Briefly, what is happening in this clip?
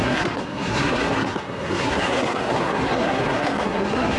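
Double-stack intermodal container well cars rolling past close by, the wheels clattering over the rails in a steady repeating rhythm under a continuous loud rumble, with a faint high whine running underneath.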